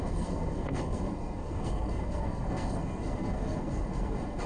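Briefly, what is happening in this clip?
Steady low road and engine noise heard inside a moving car on a slushy road, broken by a few short sharp clicks.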